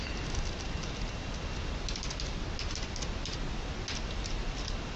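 Computer keyboard keys typing faintly: a quick run of keystrokes starting about two seconds in, then a few single key clicks.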